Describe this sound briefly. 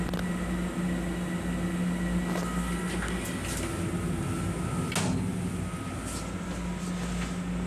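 Steady hum and running noise of a Long Island Rail Road M7 electric railcar, heard inside its small restroom, with scattered clicks and knocks.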